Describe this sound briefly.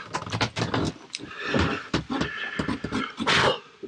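Knocks, scrapes and thumps of a heavy 12 V lead-acid battery being lifted and shifted about in a wooden locker.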